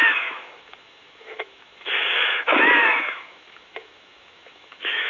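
A man breathing hard and raggedly: two heavy breaths, each a noisy in-breath followed by a wheezy out-breath with a faint whistling note, then a third in-breath near the end. He is out of breath and worked up, complaining of chest pain and sweating.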